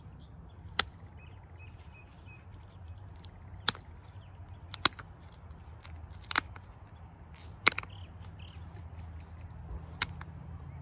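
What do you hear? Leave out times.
Pressure flaking the edge of a flint knife blade with a copper-tipped pressure flaker against a leather hand pad.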